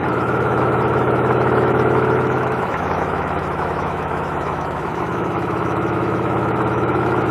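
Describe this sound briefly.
Victory Cross Roads motorcycle's V-twin engine running under way at road speed, with a steady rush of wind and road noise.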